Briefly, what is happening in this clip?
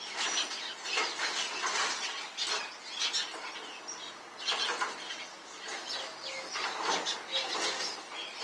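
Small birds chirping in quick, irregular bursts throughout.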